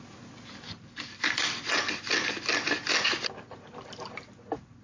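Wire whisk stirring thin gravy in a pot: a quick run of scraping, splashing strokes from about a second in to about three and a half seconds, then a few lighter taps.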